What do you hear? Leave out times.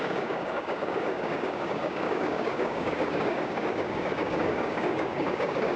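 KRL Commuterline electric commuter train passing at speed on the main line, a dense rolling rumble of wheels on rail.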